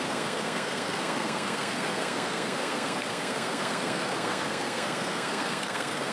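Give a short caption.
River rapids, whitewater rushing steadily over rocks.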